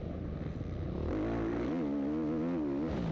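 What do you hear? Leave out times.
Motocross bike engine heard from on board the bike, very loud and revving up and down over and over as the rider opens and closes the throttle around the dirt track.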